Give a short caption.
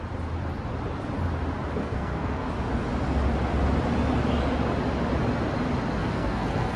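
City road traffic passing close by.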